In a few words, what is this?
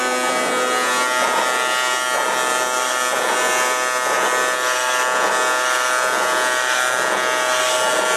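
truck engine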